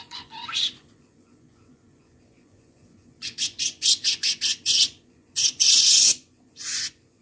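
Pet budgerigar calling: a fast run of short, high chirps about halfway through, then a few longer, harsher squawks toward the end.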